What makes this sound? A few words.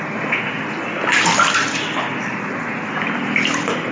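floodwater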